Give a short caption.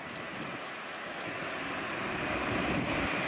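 Jet engines of an Airbus A350, Rolls-Royce Trent XWBs, roaring just after touchdown as the airliner rolls out down the runway.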